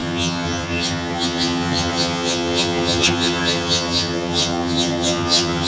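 Birds chirping: a run of short, high chirps about twice a second, with one sharp click about three seconds in.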